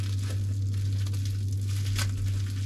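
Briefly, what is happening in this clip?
Plastic cling film crinkling and crackling in irregular bursts as it is pulled and pressed tightly around a soft sandwich, over a steady low hum.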